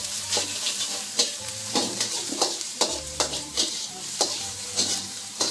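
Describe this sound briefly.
A spatula scraping and clacking against a steel wok in quick, irregular strokes while tofu and shallots are stir-fried in oil, over a steady sizzle.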